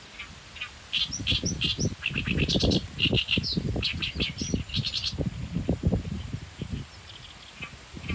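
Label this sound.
bird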